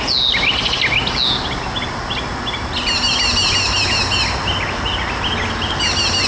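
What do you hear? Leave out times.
Songbirds singing and calling.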